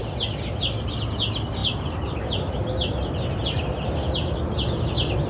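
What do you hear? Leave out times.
Young chicks peeping nonstop.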